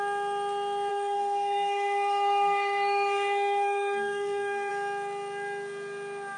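Conch shell (shankh) blown in one long held note that starts abruptly and dips slightly in pitch near the end.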